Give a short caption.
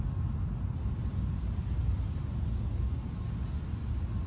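Steady low rumble of background noise, even throughout, with no distinct event standing out.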